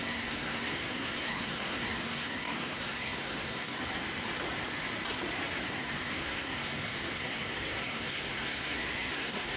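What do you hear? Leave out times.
Narrow-gauge steam train running past over a level crossing: a steady hiss of steam and running noise slowly fading as the locomotive pulls away, while the carriage wheels clatter with sharp clicks over the rail joints. The level crossing's bells ring faintly underneath.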